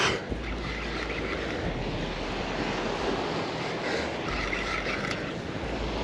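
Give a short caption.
Small waves washing onto a sandy beach.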